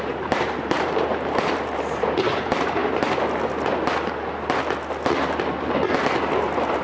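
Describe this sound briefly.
Fireworks display: a pyrotechnic waterfall of sparks and aerial shells going off together.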